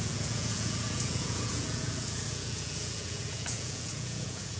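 A steady low rumble with a faint hiss above it and a few faint clicks.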